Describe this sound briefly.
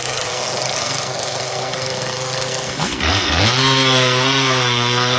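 Two-stroke chainsaw cutting firewood logs, its engine pitch rising and dipping again and again as it works through the wood.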